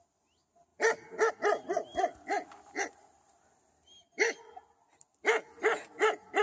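A dog barking in quick runs: six barks, a single bark, then four more.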